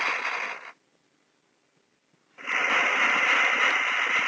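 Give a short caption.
A woman's deep, audible breathing.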